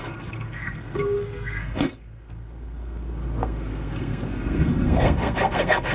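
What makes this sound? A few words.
hacksaw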